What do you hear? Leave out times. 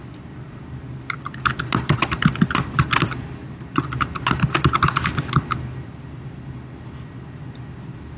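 Typing on a computer keyboard in quick bursts of key clicks.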